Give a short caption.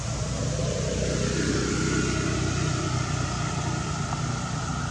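A motor vehicle running nearby: a steady rumble with hiss.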